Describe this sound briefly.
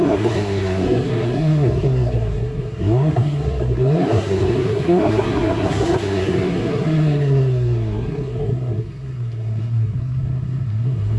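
2014 Ford Taurus SHO's twin-turbo EcoBoost V6 running through a prototype custom exhaust.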